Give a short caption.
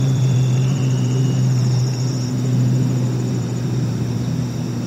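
Insect chorus of steady high-pitched trills, one of them fast-pulsing, over a steady low hum.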